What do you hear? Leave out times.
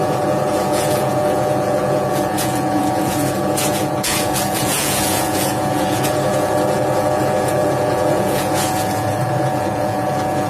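Scheppach DP19 Vario bench drill press running steadily at a low speed of about 120 rpm, a constant motor whine with several steady tones.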